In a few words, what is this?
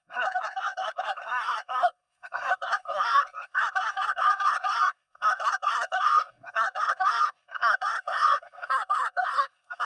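goose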